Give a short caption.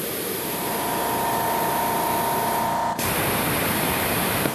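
Hypertherm Powermax 30 XP plasma cutter torch firing for a live voltage test: a loud, steady hiss of air rushing through the torch starts suddenly.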